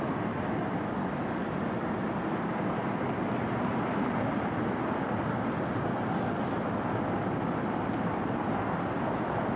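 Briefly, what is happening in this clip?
Steady drone of distant diesel engines and heavy machinery, an even mechanical noise with no distinct knocks or bangs.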